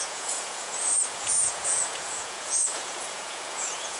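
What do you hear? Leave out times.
Red-bellied woodpecker nestlings calling from the tree cavity.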